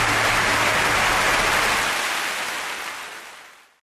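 A steady rushing noise with no tune in it, fading out to silence over the last two seconds.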